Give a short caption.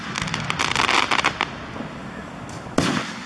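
Aerial firework shells bursting: a string of sharp bangs at irregular intervals, some in quick pairs.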